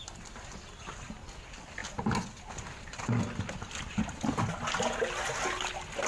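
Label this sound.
water splash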